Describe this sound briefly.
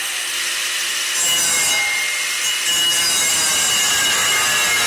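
Angle grinder with a cut-off wheel cutting through an aluminium ramp rung.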